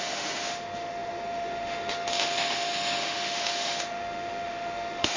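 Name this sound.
welder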